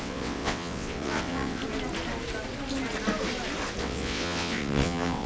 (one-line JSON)
{"title": "dry rock garden, Ginkakuji, Kyoto - after the rain, standing still, flow of steps on sand and wooden foors", "date": "2014-11-02 14:34:00", "latitude": "35.03", "longitude": "135.80", "altitude": "96", "timezone": "Asia/Tokyo"}